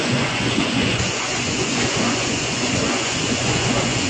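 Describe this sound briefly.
Machinery in a corrugated-cardboard factory running with a steady, dense noise.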